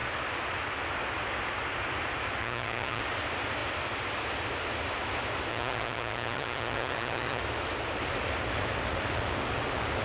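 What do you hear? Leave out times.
Panavia Tornado jet engines running loud and steady.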